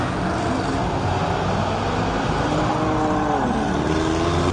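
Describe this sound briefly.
Many car engines running together over a steady wash of traffic noise.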